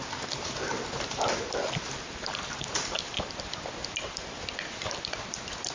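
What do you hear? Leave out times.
German shorthaired pointer chewing and mouthing a tennis ball close up: irregular wet clicks and crackles.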